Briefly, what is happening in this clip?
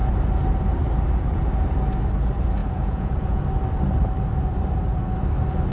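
Steady road and engine noise heard inside a truck cab cruising at highway speed: a continuous low rumble with a faint steady hum running through it.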